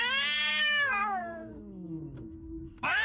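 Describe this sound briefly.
Two cats, an orange-and-white and a pale colourpoint, caterwauling at each other in a threat standoff.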